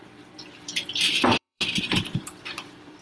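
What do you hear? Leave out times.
Kitchen handling noises.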